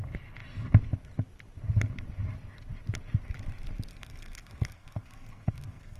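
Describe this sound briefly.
Snowboard riding through deep powder snow.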